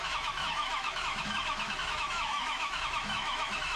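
Starter cranking a 5.9 Magnum V8 steadily without it catching. The engine won't fire because the distributor is in 180 degrees out.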